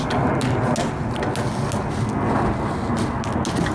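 Hammer blows on a wedge driven into a log being split: sharp, irregular metallic clinks, about two a second, the loudest right at the start, about half a second in, and near the end.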